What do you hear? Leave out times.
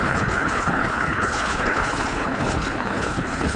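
Wind rushing over the microphone of a bicycle-mounted camera. Motor vehicles pass.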